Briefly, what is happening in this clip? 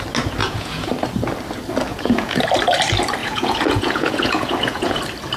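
Juice poured from a plastic jug into a drinking glass.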